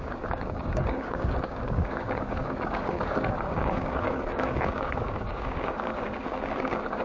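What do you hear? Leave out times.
Mountain bike rolling over a loose, rocky gravel trail: tyres crunching on stones.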